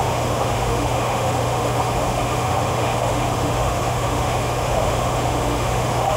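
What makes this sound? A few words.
washing machine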